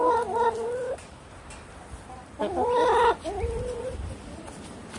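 Domestic hens calling: two drawn-out calls of about a second each, one at the start and one about two and a half seconds in.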